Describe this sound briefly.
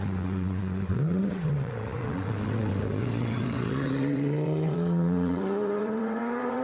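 Car engine accelerating, heard from inside the cabin.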